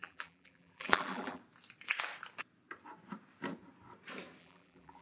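Small handling noises: crinkles and scattered clicks as a metal control knob is taken out and pushed onto a control shaft of a preamp chassis. A sharp click about a second in is the loudest.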